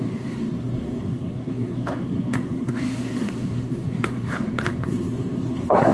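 Handling of a blue glass supplement bottle: light clicks and rustles as the cotton wad is pulled out and the cap is put back on, then one louder knock about five and a half seconds in as the bottle is set down into its cardboard box. A steady low hum runs underneath.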